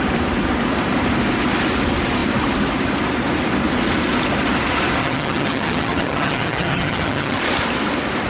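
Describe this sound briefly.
Ocean surf washing in and breaking on rocks, a steady wash of waves.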